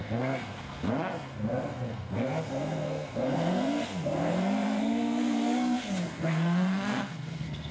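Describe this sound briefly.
Ford Escort Mk2 rally car engine driven hard on loose gravel. Its note climbs and drops again and again through gear changes and lifts off the throttle.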